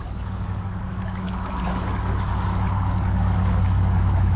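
Shallow river water running, under a low steady hum that grows slowly louder.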